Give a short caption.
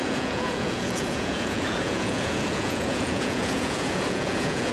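Freight cars of a long manifest freight train rolling past steadily, wheels clacking over the rail joints.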